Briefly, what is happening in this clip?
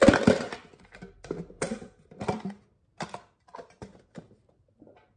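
A small tin box handled and opened.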